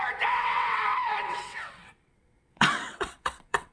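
A man's drawn-out scream from a TV episode, fading out about two seconds in. After a short silence come short bursts of laughter.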